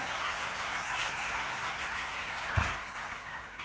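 Audience applauding in a large hall after a lecture, steady, then dying away near the end. There is a sharp low thump at the start and another about three seconds in.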